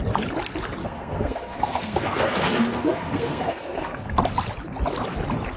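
Kayak paddle strokes through calm water, with splashing and drips from the blades, the loudest swish of water about halfway through.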